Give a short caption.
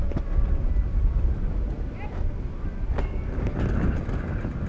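Hoofbeats of a horse cantering and turning on the soft sand of a campdraft camp yard as it works a cow, as scattered knocks over a steady low rumble.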